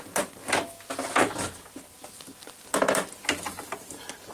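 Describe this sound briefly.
Tekton trigger clamp being squeezed on.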